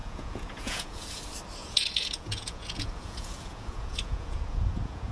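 Light metallic clinks, rattles and a few scrapes of hand tools being handled, the clearest scrape about one and a half seconds in, over a steady low rumble.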